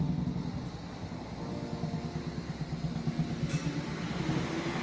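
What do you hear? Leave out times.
Vehicle engines running close by: a steady low drone.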